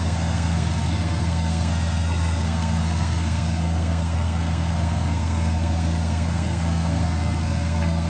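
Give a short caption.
A water-well drilling rig's engine running steadily under load as the drill bores into the ground, a loud, even, deep hum.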